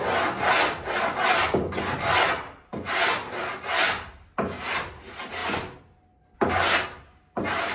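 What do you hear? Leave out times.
Hand plane shaving the bevel of a scarf joint on a plywood panel.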